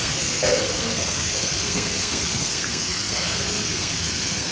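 Steady, even hiss of background noise, with a sharp click just after the start and a short, slightly louder sound under a second in.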